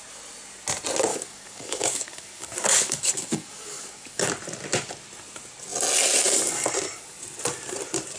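Handling noises: a series of sharp clicks and knocks, with a brief rustling crinkle about six seconds in, as objects are moved about on a wooden surface.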